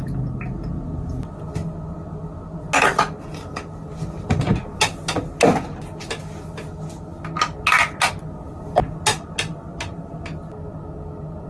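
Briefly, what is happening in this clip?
Small plastic containers and packaging being handled: a scattered run of sharp clicks and taps.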